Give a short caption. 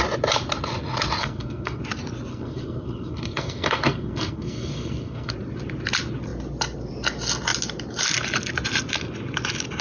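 Small white cardboard gift box being handled and opened: scattered light taps and clicks on the box and desk.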